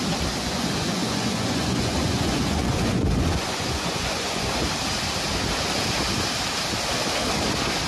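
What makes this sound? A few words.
wind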